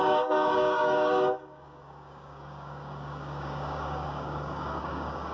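Semi truck's air horn sounding a loud multi-note chord for about a second and a half, with a brief break just after it starts, then cutting off sharply. A diesel truck engine then runs with a steady low hum that grows louder as it passes.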